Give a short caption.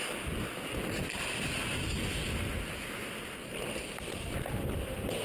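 Ice hockey skates carving and scraping on the ice, heard through a helmet-mounted camera with rushing air and knocking on the mount, and sharp stick-and-puck clacks.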